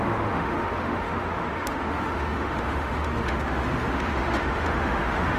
Morlaix, France - Ducks
Ducks eating in the water, some cars, Zoom H6
12 August 2016